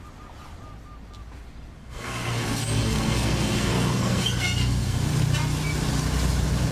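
A vehicle's engine running steadily, coming in suddenly about two seconds in over quiet street ambience.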